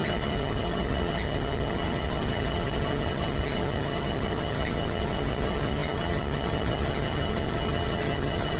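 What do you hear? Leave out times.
Heritage mainline diesel locomotive engine running at idle, a steady multi-toned note.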